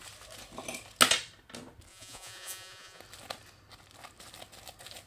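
Plastic bubble mailer crinkling as it is handled and cut open along one edge with scissors, with scattered crackles and one sharp, loud crackle about a second in.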